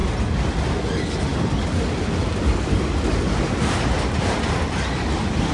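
Freight train of enclosed autorack cars rolling past at close range: a steady rumble of steel wheels on the rails.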